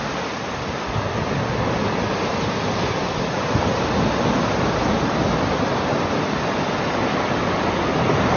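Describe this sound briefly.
Ocean surf breaking and washing up a sand beach: a steady rushing that slowly swells and eases.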